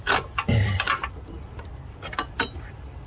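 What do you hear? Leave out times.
Irregular metal clicks, taps and scrapes of a pry tool working a stuck, water-damaged transmission range sensor loose from its shaft.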